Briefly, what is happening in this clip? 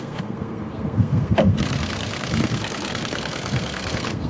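Camera shutter clicking: a few single clicks.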